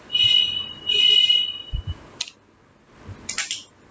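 Two high-pitched buzzer-like tones, a short one and then a longer one, followed by a sharp click and a brief burst of hiss near the end.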